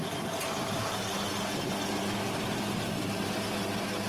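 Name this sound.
truck engine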